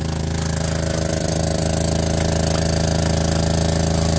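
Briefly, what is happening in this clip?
Mucking machine loading broken ore into a mine skip bucket by bucket.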